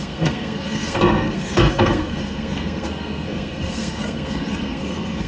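Hands working masa dough in a plastic bowl, faint handling and rubbing sounds, with one sharp knock a little under two seconds in.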